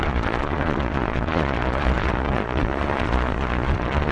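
Wind buffeting the microphone of a camera moving along a city street, a loud, steady rushing noise with road and traffic sound beneath it.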